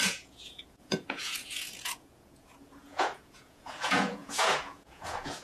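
A parchment-lined ceramic plate being handled: raw sweet potato slices laid onto it, then the plate lifted off a wooden board, giving a series of separate clinks and taps with short paper rustles, quieter for a moment midway.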